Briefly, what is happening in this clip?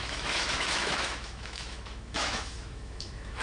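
Packaging handled by hand.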